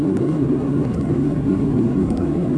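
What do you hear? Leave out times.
Steady jet engine and airflow noise inside a Boeing 757's cabin, heard at a window seat over the wing as the airliner moves along the runway. A faint steady whine sits above a deep, even rush.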